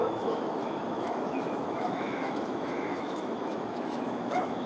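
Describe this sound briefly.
Crows cawing in scattered short bursts, over a steady background hiss.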